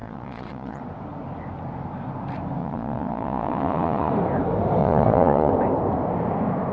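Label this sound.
vehicle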